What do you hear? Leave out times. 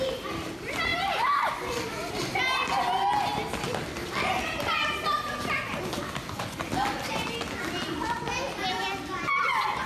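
A group of children's voices calling and shouting over one another during an active tag game, in scattered short bursts.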